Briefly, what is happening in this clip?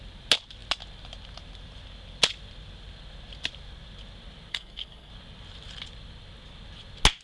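Rotten goose eggs being broken open, with about a dozen sharp pops and cracks at uneven intervals.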